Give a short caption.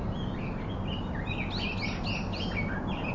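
Birds calling over a steady background hiss.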